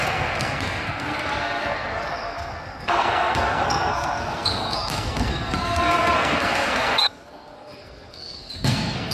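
Futsal being played on an indoor court in a large hall: players shouting, the ball being kicked with sharp knocks, and short high squeaks of shoes on the court floor. The sound drops away suddenly for a second and a half near the end, then returns.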